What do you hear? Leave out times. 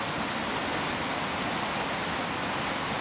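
Steady rushing of a mountain river pouring over and between smooth rock slabs in small waterfalls and cascades.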